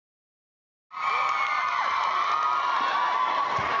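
Crowd of spectators cheering and screaming with high, shrill voices, starting suddenly about a second in after silence.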